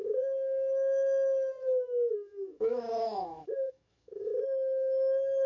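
A caged puter pelung (Barbary dove) calling: a long, steady coo held for about two seconds, then a short, rough, wavering phrase about three seconds in, then another long held coo.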